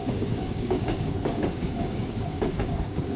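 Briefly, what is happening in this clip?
Level-crossing alarm ringing in a steady, even repeating ding.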